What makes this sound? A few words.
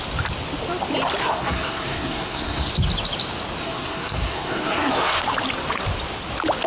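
kayak paddle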